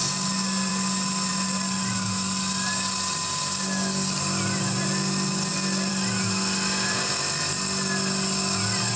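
Tormach PCNC 1100 CNC milling machine face-milling a metal plate with a large cutter under flood coolant. A steady machine hum whose low tone shifts every second or two, with faint whines that rise and fall.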